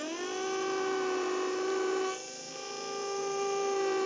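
Surgical implant micromotor and NSK S-Max SG20 contra-angle handpiece spinning a 2 mm twist drill at 1500 RPM. It runs up with a rising whine, then holds a steady high whine while drilling, dipping briefly in level twice.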